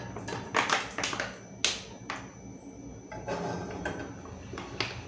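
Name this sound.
oil bottle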